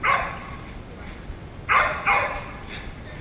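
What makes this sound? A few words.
dog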